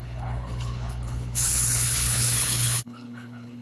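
A loud, even hiss that starts sharply about one and a half seconds in and is cut off abruptly a second and a half later, over a low steady hum.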